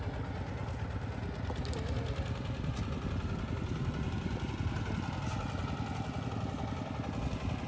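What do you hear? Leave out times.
A two-wheel walking tractor's diesel engine running steadily at idle, with a rapid, even beat.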